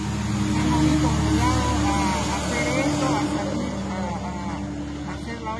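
A motor vehicle's engine running close by, growing louder to a peak about a second in and then slowly fading, with voices in the background.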